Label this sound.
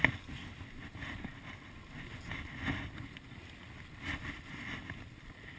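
paddle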